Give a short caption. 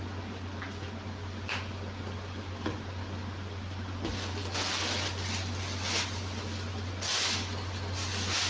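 Covered pot of seafood boil cooking under a glass lid.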